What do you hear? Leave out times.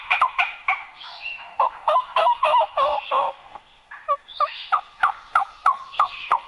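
Turkey calling.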